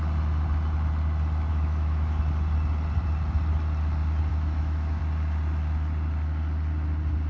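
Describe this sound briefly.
International Harvester 856 Wheatland tractor's six-cylinder engine running steadily under load as it pulls a Vermeer 5400 Rebel round baler through the hay windrows.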